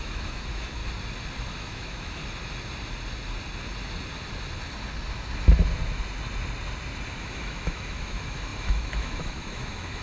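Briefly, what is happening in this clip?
Steady rushing roar of a waterfall's whitewater pouring through a narrow rock channel, with a few short low bumps on the microphone.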